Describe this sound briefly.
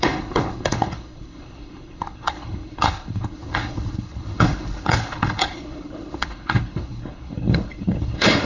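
Small Phillips screwdriver working the bottom-cover screws of a Lenovo ThinkPad X1 Carbon Gen 6: light, irregular clicks and scratches of the metal tip on the screws and the laptop's base, some sharper than others.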